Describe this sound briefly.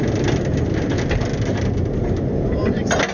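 Bobsled roller coaster train running at speed through its trough, a loud steady rumble of wheels on the track.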